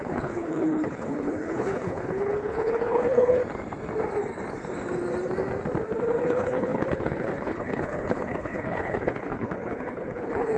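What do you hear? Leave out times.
Go-kart motor running under the driver.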